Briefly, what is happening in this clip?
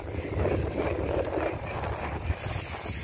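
Wind rumbling on the microphone of a phone carried on a moving bicycle, with road and bike noise underneath.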